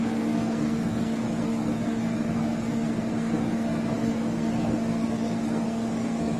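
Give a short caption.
Large aquarium's water pump running, a steady low hum over an even hiss of moving water.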